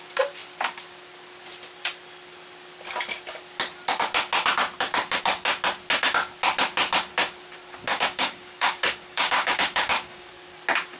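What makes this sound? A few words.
tapping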